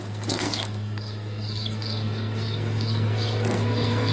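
A small bird chirping repeatedly, short high calls about two or three a second, over a steady low hum. A rising rush of noise near the end, like a car approaching.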